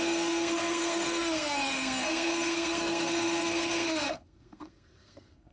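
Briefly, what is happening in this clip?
Cordless drill spinning an old resistor against a flat file, grinding off the coating to expose the gold-plated end cap. The motor holds a steady pitch with a rasping hiss over it, and its pitch sags briefly a few times as the resistor is pressed harder on the file.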